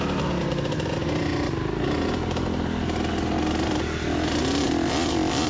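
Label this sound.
dirt bike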